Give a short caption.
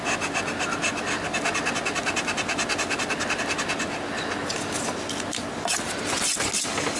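Pen-style retractable stick eraser rubbed on cardstock in quick, repeated short strokes, lifting dried liquid masking fluid off a coloured image.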